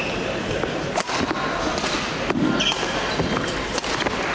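Badminton rackets striking a shuttlecock during a rally, a string of sharp cracks a fraction of a second to a second apart, with brief shoe squeaks on the court floor over the steady noise of the hall and its spectators.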